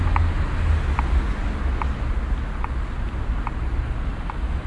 berlin, potsdamer str, acoustic traffic light sign at a street crossing
Berlin, Germany